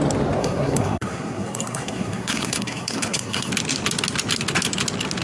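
Fast typing on a computer keyboard: a quick patter of key clicks, sparse at first and much denser from about two and a half seconds in.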